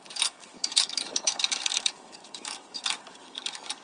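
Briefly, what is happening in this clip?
Split wooden kindling sticks dropped one after another into the steel feed tube of a wood-burning camp stove, a run of irregular hollow knocks and clatters of wood on sheet metal.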